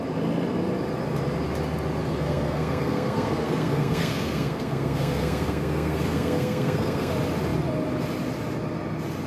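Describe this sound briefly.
Volvo B7RLE bus's six-cylinder diesel engine and drivetrain heard from inside the saloon, rising and falling in pitch as the bus pulls away, changes gear and slows, with a few short knocks and rattles from the body.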